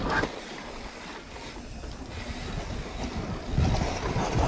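Riding noise of a mountain bike rolling down sandstone slickrock: a rough rumble of the tyres on rock mixed with wind on the camera microphone, growing louder about four seconds in as the bike picks up speed.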